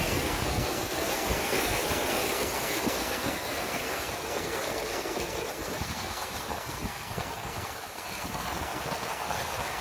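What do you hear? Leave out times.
Sea waves washing against shoreline rocks: a steady rushing surf that swells and eases slowly.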